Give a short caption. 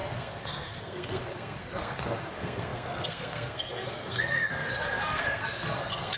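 Basketball game in a gymnasium: a basketball bouncing on the hardwood floor and sneakers giving short high squeaks, over players' shouts and chatter echoing in the hall.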